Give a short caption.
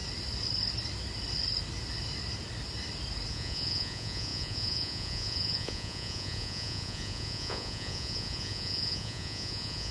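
A steady chorus of night insects trilling at a high pitch, with a faint low rumble underneath.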